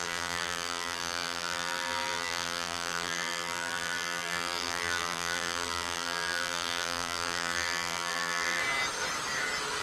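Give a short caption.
Handheld angle grinder running steadily with its disc ground against a steel kukri blade: a continuous whine over the rasp of disc on metal.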